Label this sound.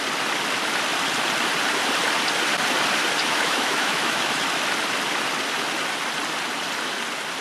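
water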